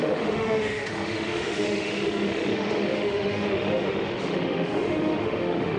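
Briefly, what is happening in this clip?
Race car engines running on the circuit, a steady drone, with crowd voices mixed in.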